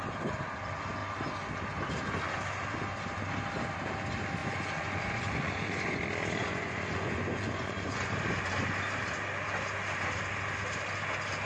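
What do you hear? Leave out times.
Diesel tractor engine running steadily under load while it pulls a large square baler that is baling hay, with the baler's machinery working over it. The sound grows gradually louder as the rig comes closer.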